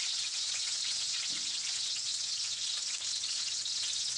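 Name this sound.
frying onion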